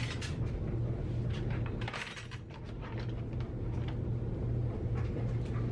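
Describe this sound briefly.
Kitchen utensils clinking and rattling as they are handled and sorted into a drawer, in several short clatters over a steady low hum.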